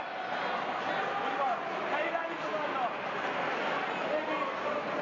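Crowd noise in a busy indoor hall: many voices talking and calling out at once in a steady din.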